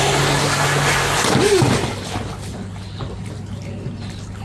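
RC jet boat's motor running with water spray hissing as it speeds across a pool, cut by a brief loud thumping burst about one and a half seconds in. After that the boat's noise falls away, leaving a low steady hum.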